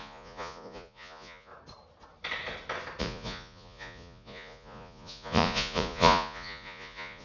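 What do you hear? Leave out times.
Boxing gloves striking an Everlast heavy bag in quick combinations of two to five punches, with short pauses between combinations, along with brief high squeaks.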